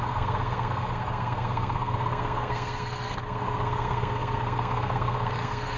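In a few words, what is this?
cordless drill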